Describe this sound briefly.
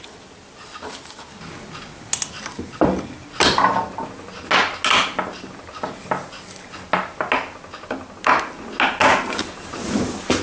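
Metal parts being handled and fitted by hand, copper tubing and brass fittings knocking against the assembly.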